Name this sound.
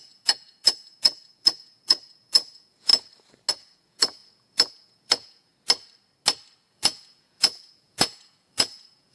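hammer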